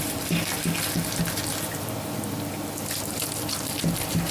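Kitchen knife slicing through a roasted roe deer leg on a wooden cutting board: a run of small moist clicks and light taps, in two spells with a quieter stretch in the middle.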